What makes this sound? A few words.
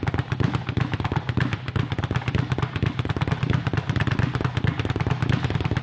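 speed bag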